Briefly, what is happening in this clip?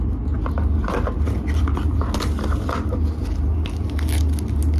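Paper and plastic packaging being handled: an instruction leaflet and a shrink-wrapped box crinkling and rustling in the hands, with scattered sharp crackles, over a steady low hum.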